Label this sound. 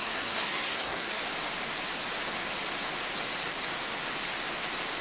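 rain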